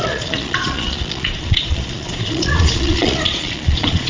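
Banana fritters frying in hot oil, a steady sizzling hiss, with scattered light clicks and knocks of a utensil against the pan.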